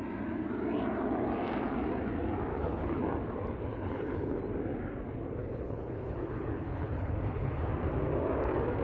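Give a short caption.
US Navy F-35C Lightning II jet flying past in a banking turn, its turbofan engine loud throughout.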